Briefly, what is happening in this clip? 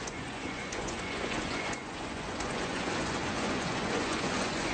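Steady heavy rain falling on tree leaves.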